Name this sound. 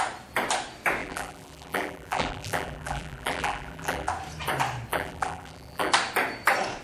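table tennis ball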